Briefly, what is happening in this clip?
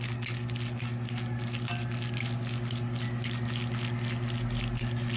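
Metal fork stirring and tossing oily instant fried noodles in a ceramic bowl, making wet, sticky squishes and light clicks against the bowl.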